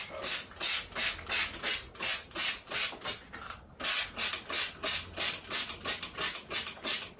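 Hand-held trigger spray bottle squeezed rapidly, about three sprays a second, each a short hiss of mist onto a plant's leaves, with a brief pause about three seconds in.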